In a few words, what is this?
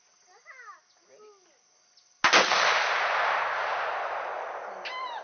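muzzleloader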